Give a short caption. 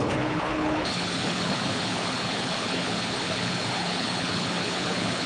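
Steady machinery and ventilation noise aboard an aircraft carrier.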